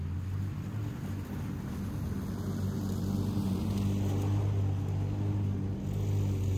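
Gas walk-behind lawn mower engine running steadily under load while it is pushed across the grass, growing louder as it comes near.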